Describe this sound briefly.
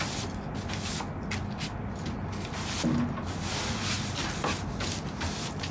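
Scattered knocks and clicks of household objects being handled.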